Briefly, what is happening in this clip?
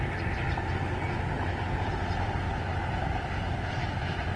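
Diesel-hauled freight train heard faintly as it moves away down the line: a steady, low rumble.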